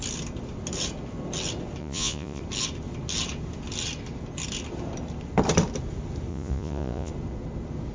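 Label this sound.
ratchet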